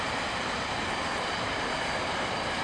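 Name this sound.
freight train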